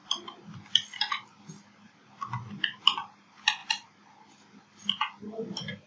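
Typing on a computer keyboard: keystrokes clicking in short, irregular runs with brief pauses between them.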